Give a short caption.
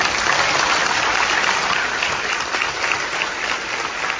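Large audience applauding in a big auditorium.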